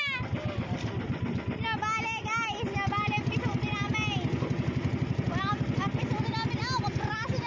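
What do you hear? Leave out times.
Outrigger boat's engine running steadily with a rapid, even pulse, while voices call out over it several times.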